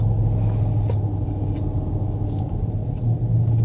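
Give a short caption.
A vehicle's engine running with a steady low hum as it creeps along.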